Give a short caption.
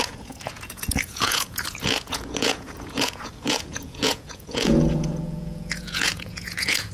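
Close-miked crunching and chewing of whole deep-fried small field crabs.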